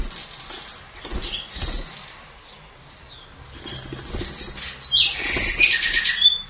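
Common nightingale fluttering around a wire cage, its wingbeats and landings on the bars making soft flaps and thumps. About five seconds in it gives a short burst of high calls, a quick rattling run and a brief whistle, the loudest part.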